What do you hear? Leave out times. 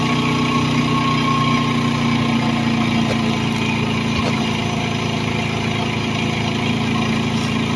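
Generator engine running steadily on wood gas from a gasifier.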